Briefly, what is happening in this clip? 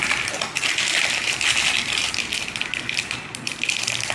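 Thin plastic wrapping crinkling and rustling as it is handled and pulled open by hand, in many short irregular crackles with a few sharper clicks.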